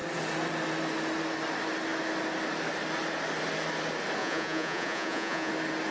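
Steady mechanical hum with a few held tones from a New York City subway train standing at a station platform.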